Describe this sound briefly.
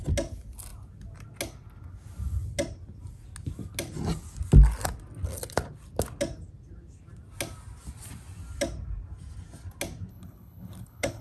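Sheets of sublimation paper rustling and sliding, with strips of heat-resistant tape being pulled and torn.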